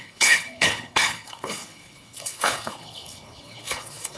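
Metal basin and kitchen utensils being handled and knocked together: a string of irregular sharp clanks, some ringing briefly.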